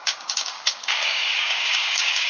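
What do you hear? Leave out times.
Wood fire crackling in a camp stove under a steaming stew pot.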